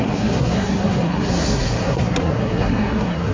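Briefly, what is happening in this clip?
Steady wind rumbling on the microphone.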